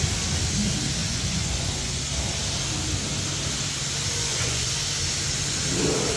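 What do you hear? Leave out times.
Self-serve car wash high-pressure lance (Mark VII/WashTec Aquaspray) spraying a car's bodywork: a loud, steady hiss of water over the steady hum of the bay's pump.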